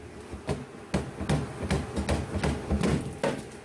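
Footsteps on a loose floor panel in a 1996 Blue Bird school bus, a quick, irregular series of knocks under each step: the panel is not screwed down.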